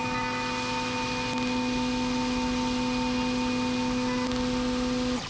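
CNC milling machine cutting aluminum bronze bearing blocks under flood coolant: a steady, even-pitched whine from the spinning cutter in the cut, which stops suddenly near the end.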